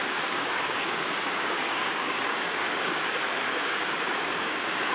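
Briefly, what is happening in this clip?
A small creek cascading over mossy rocks.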